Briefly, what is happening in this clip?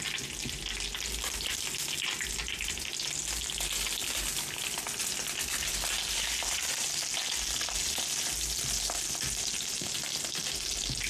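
Salmon fillet frying skin-side down in very hot butter and olive oil in a nonstick skillet: a steady sizzle full of crackling spatters, with a silicone spatula shifting the fish in the pan.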